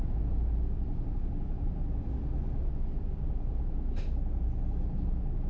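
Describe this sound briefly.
City bus running along the road, heard inside the cabin from the back seat: a steady low engine and road rumble.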